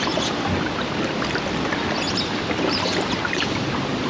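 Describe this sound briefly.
Kayak paddling: water dripping and splashing off the paddle blades over a steady wash of lapping water.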